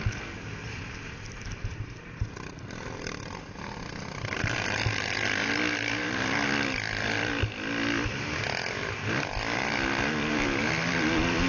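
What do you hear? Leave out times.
Motocross dirt bike engine at race pace, its revs rising and falling repeatedly as it accelerates out of turns and shifts, heard onboard with wind rushing on the microphone. Sharp knocks and clatter from the bike over the rough track come through often.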